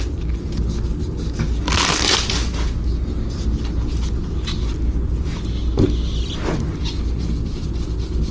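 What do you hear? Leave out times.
Clear plastic wrapper of a Score football trading-card pack being torn open and crinkled by hand. A few sharp clicks come first.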